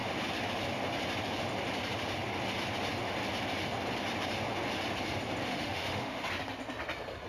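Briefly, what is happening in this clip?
An Indian Railways express train hauled by an electric locomotive passes close by at speed. Its coaches make a steady loud rumble over a bridge, and the wheels clatter over the rail joints.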